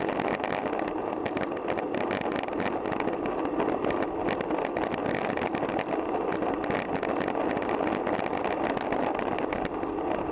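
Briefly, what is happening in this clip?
Steady rushing road and wind noise from a bicycle ride, with no changes or distinct events.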